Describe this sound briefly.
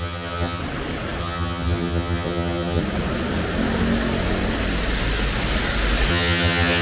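Steady rain falling.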